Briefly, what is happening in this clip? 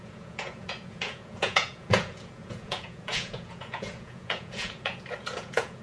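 A run of clicks and knocks.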